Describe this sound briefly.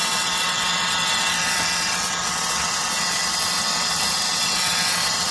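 Small electric motor of a paint-pouring spinner turning the canvas, giving a steady hum with a buzzing edge.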